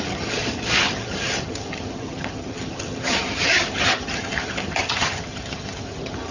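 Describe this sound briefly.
Metal zipper of a leather clutch wallet being pulled open.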